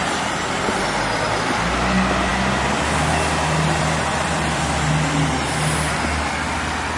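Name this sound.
car engine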